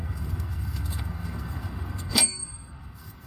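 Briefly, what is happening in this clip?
Metal bolt and wrench handling at a shock absorber mount.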